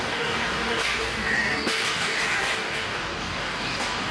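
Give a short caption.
Steady rumble of city traffic.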